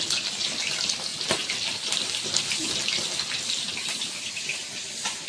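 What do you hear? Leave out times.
Rohu fish pieces frying in hot oil in a kadhai: a steady sizzle with many small crackling pops.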